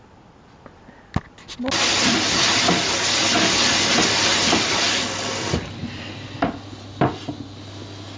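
A kitchen sink spray tap runs loudly onto a diatomaceous-earth bath mat as the mat is scrubbed with steel wool. The water starts about two seconds in and cuts off suddenly after about four seconds. A click comes just before it, and two knocks follow.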